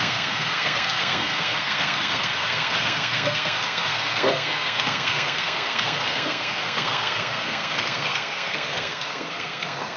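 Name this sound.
model train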